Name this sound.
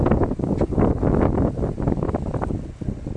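wind noise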